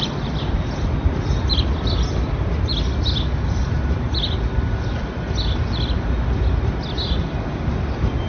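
Outdoor city ambience: a steady low rumble of wind or distant traffic, with short high-pitched chirps, often in pairs, repeating about once a second.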